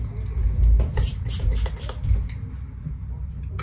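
A pump body-mist spray bottle being sprayed: a quick run of about five short hisses starting about a second in, with a few low handling bumps.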